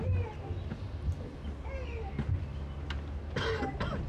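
A single cough near the end over faint distant voices and a steady low hum.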